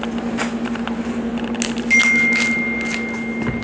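Foil trading-card pack handled and torn open by hand: faint crinkling, then a louder crackling rip about two seconds in that dies away over the next second. A steady low hum runs underneath, and a thin high tone joins about two seconds in.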